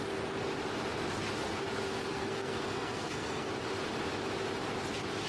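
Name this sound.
construction machinery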